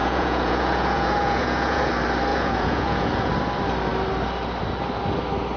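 Massey Ferguson 375 tractor's diesel engine running steadily under load while pulling a spring-tine cultivator through dry soil.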